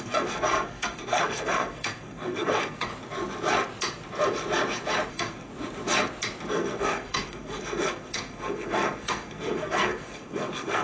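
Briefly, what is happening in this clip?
A jeweller's needle file rasping in repeated short strokes on the metal setting of a jade pendant.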